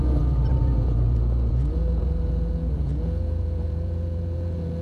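Piper PA-28-181 Archer III's four-cylinder piston engine running, its pitch stepping up about two seconds in and then holding steady, slowly growing quieter.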